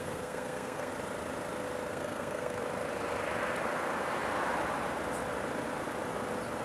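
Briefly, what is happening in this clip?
Road traffic in a city street: a steady hum of vehicle engines, with several vehicles swelling past.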